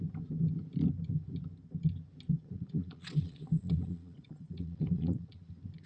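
A spinning rod is cast about two and a half seconds in: a short swish with line running off the reel. Underneath are an uneven low rumble from the kayak on the water and small ticks from the reel being handled.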